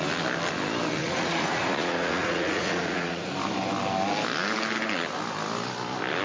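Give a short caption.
Motocross bike engines revving up and down as riders go round a dirt track, the pitch rising and falling with the throttle.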